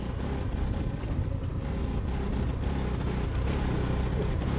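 Motorcycle engine running steadily while riding, with wind rumbling on the rider-mounted microphone.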